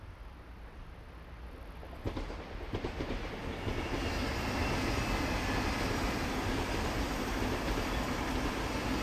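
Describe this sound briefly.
PKP Intercity ED250 Pendolino high-speed electric train passing at speed.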